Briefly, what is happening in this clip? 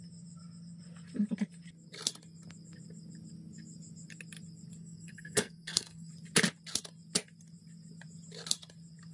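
Spring-loaded desoldering pump snapping as solder is sucked off the shorted MOSFET's pins on the induction cooker's circuit board: a dozen or so sharp clicks at irregular intervals. Under them runs a steady low hum and the high trill of crickets.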